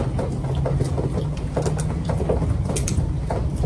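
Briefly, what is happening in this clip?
Eating sounds close to the microphone: chewing, lip smacks and irregular small clicks from people eating corn on the cob and other food, over a low steady hum.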